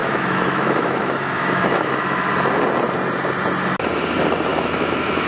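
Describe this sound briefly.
Fishing boat's engine running steadily, with a strong low drone.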